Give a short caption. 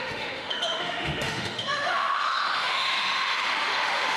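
Volleyball rally in a gym: the ball smacking off hands and the hardwood floor amid players' calls.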